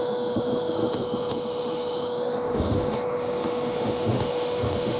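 Bagless upright vacuum cleaner running steadily with a constant hum. Its hose and crevice tool suck up clumps of matted grey fluff from the carpet.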